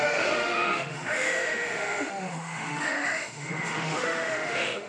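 A flock of sheep bleating, several quavering calls overlapping one after another with hardly a break.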